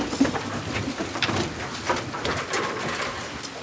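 A roomful of people rising from their seats: chairs creaking and scraping, clothes rustling and feet shuffling, with scattered knocks, the sharpest near the end.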